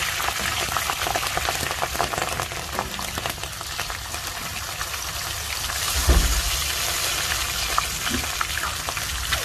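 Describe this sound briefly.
Slit green chillies sizzling and spattering in hot oil with dried red chillies and mustard and cumin seeds.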